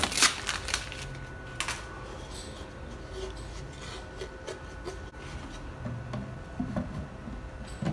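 A plastic sheet rustling and crinkling as it is pulled off the bench, then quieter handling: a panel slid into a box, with a few light knocks and scrapes.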